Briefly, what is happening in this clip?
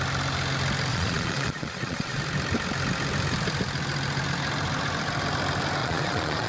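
A 6.7-litre Cummins turbo-diesel straight-six idling steadily.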